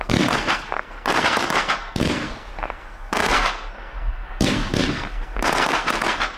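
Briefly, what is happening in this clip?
Pulse Pounder 200-gram consumer fireworks cake firing its shots of flaming balls with reports.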